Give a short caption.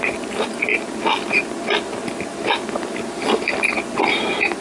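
Close-up eating sounds: biting into and chewing crispy, crumb-coated fried chicken, with many irregular sharp crunches and chewing between them.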